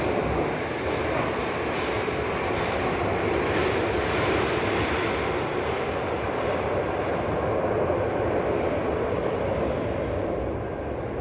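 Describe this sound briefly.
New Glasgow Subway train departing into the tunnel.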